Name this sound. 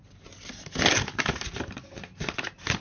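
paper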